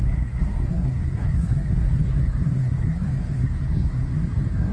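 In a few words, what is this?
rumble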